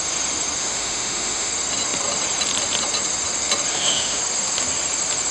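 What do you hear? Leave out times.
Steady high-pitched trilling of insects such as crickets, with short high chirps in twos and threes now and then.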